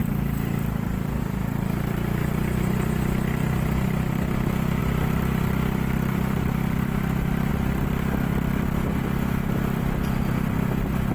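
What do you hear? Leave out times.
A vehicle's engine running steadily as it rides along a street, with road and wind noise.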